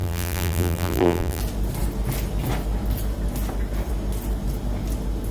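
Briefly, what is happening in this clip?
Wooden chopsticks tapping and scraping in a ceramic rice bowl as freshly microwaved brown rice is loosened, with a few sharp knocks.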